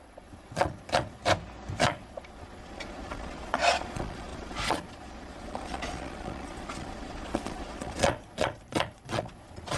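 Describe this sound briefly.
Kitchen knife dicing an onion on a wooden cutting board: irregular sharp knocks of the blade on the wood, coming in clusters, with a quieter stretch early on and some scraping between strokes.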